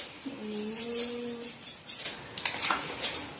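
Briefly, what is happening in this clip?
Miniature steel kitchen utensils clinking and scraping faintly as small vessels and a tiny spoon are handled, with a few sharp metal clicks.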